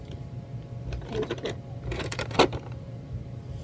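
Crackling and clicking close to the microphone in two short clusters, the second ending in one sharp, louder click.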